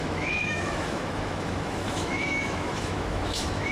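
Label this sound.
animal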